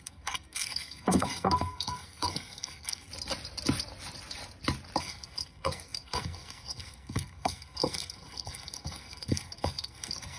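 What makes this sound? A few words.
spoon and bowl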